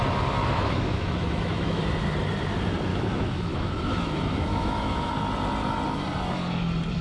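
Dirt bike engine running while riding, loud and continuous, its note shifting up and down with the throttle.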